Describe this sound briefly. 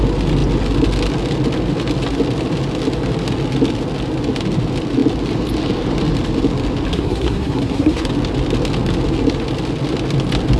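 Heavy rain pattering on a moving car's roof and windshield, heard from inside the cabin, over a steady hiss of tyres on the flooded road and a low engine hum.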